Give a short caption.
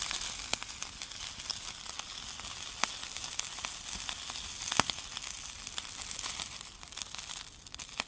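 A twig fire crackling in a Firebox stove: a steady hiss with many sharp crackles and pops.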